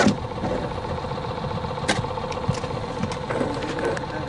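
Boat motor running steadily with a constant hum, and a sharp knock just after the start and a click about two seconds in.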